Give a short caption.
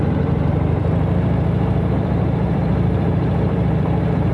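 1992 Harley-Davidson Heritage Softail Classic's 1340 cc Evolution V-twin running steadily as the motorcycle is ridden, a low, even engine note with no change in throttle.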